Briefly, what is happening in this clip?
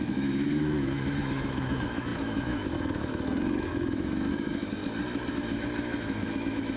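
Motorcycle engine running steadily under way, its pitch rising and falling with the throttle.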